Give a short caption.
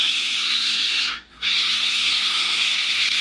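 Can of Great Stuff expanding foam spraying through its straw nozzle with a steady, loud hiss.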